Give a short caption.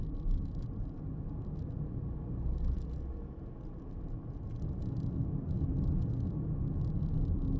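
Car driving on town streets, heard from inside the cabin: a steady low road and engine rumble.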